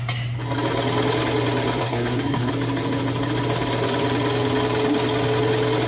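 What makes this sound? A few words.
sewing machine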